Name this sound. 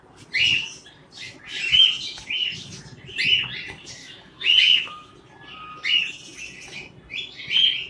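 cockatiel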